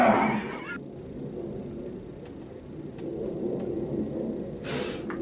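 A raised voice with swooping pitch that cuts off abruptly about half a second in, followed by a quiet low background murmur with a short hiss about four and a half seconds in.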